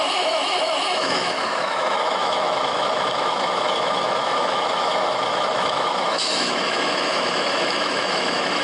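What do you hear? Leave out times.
Servonaut SM7 RC-truck sound module playing a simulated truck engine through a loudspeaker.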